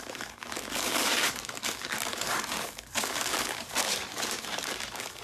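Wrapping around a bundle of clothing crinkling and rustling in irregular crackles as it is pulled open by hand.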